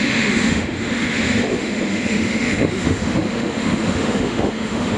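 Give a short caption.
Cessna 208B Grand Caravan's PT6A turboprop engine and propeller running as the aircraft taxis on grass.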